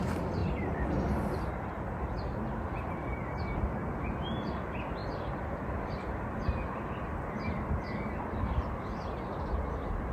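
Small birds chirping, with short high calls repeated at a fairly even pace, over a steady low background rumble of outdoor city ambience.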